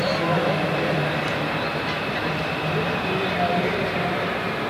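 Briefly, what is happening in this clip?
Indistinct distant voices of players and spectators at a cricket ground, over a steady background of outdoor noise.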